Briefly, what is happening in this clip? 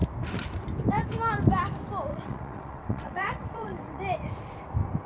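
A child's voice talking indistinctly, with thumps from bouncing on a backyard trampoline.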